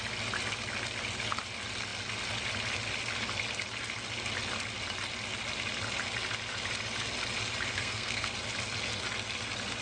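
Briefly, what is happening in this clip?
Chicken pieces frying in a stainless steel sauté pan on an electric stove: a steady, loud sizzle with small crackles.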